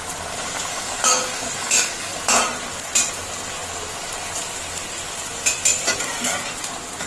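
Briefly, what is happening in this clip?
Luchi deep-frying in hot oil in a metal kadai, a steady sizzle.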